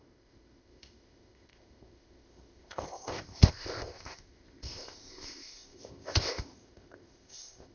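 Handling noise from a phone being picked up and moved about: hands rubbing and rustling against it for several seconds, with two sharp knocks, about three and a half seconds in and again near six and a half seconds in.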